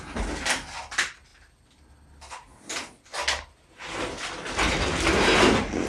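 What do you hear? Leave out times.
Scattered knocks, scrapes and scuffing footsteps of someone moving through a cramped, debris-strewn locker room.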